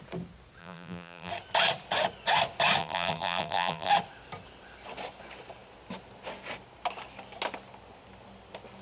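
A hand tool worked quickly against a wooden log rafter: an even run of about nine sharp strokes, three or four a second, starting about one and a half seconds in. A few softer knocks and handling sounds follow.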